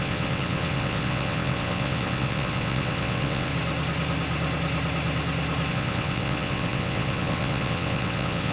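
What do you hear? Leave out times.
An engine idling steadily with a fast, even knock, unchanging throughout.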